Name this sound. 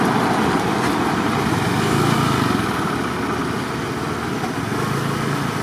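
road traffic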